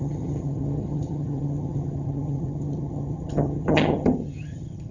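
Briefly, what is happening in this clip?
Boccette balls bowled by hand across a billiard table, with short sharp knocks of ball on ball and cushion.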